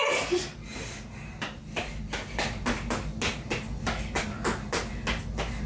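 Quick, even taps on the floor, about three a second, made while doing an exercise, starting a couple of seconds in. A brief voice sound comes right at the start.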